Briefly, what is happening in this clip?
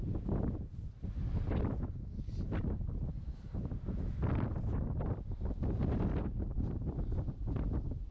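Strong wind buffeting the camera microphone in irregular, heavy gusts.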